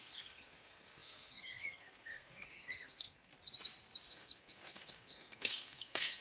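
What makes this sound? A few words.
songbird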